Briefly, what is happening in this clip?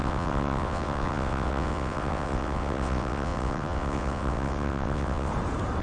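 Steady, continuous noise of distant motorway traffic: tyres and engines blended into one even low rumble, with no single vehicle standing out.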